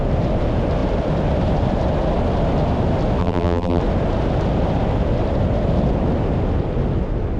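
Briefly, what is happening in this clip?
Wind buffeting the microphone over the steady road noise of a moving car.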